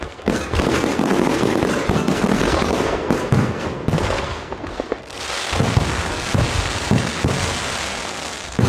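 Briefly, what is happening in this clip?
Aerial fireworks display: shells launching and bursting in a rapid, uneven series of bangs.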